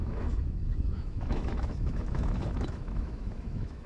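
Marin Alpine Trail XR mountain bike rolling fast down a dirt trail: a steady low rumble of wind and tyres on the camera microphone, with frequent short clicks and rattles from the bike over roots and bumps.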